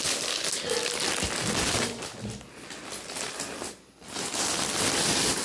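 Clear plastic packaging bag crinkling and rustling as it is handled and pulled open, with a louder crackle about one and a half seconds in.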